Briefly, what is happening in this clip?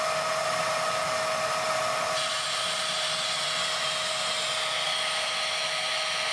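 Siemens Green Power Edition vacuum cleaner motor running with its suction completely blocked by a vacuum gauge, screaming in a steady high whine over a rushing hiss. The choked airflow holds the motor at redline.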